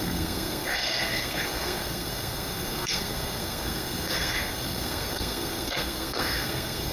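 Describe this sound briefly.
Four sharp clicks, such as finger snaps or taps.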